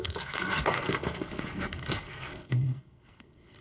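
Plastic wrapping around a foam-packed part crinkling and tearing as it is pulled open by hand: a dense run of crackles that dies away about three seconds in.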